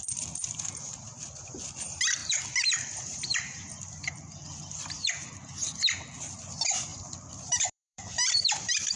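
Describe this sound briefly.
Squeaky rubber dog ball squeaking over and over in short, irregular bursts as a dog chews and bites on it.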